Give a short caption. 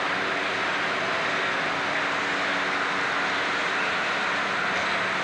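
Steady roar of outdoor street traffic, even in level throughout, with a faint low hum underneath.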